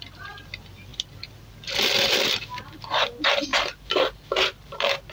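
Handling of crumbled tempe bait: a short burst of crinkling plastic bag, then about eight quick scrapes of a plastic scoop against a stone mortar, roughly two a second.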